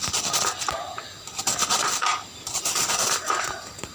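Kitchen knife slicing through a crosshatch-scored onion to dice it, a run of short crisp cuts and light taps on the cutting board.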